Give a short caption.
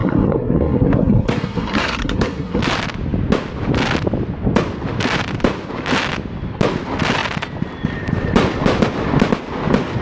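Fireworks going off in a dense, continuous barrage.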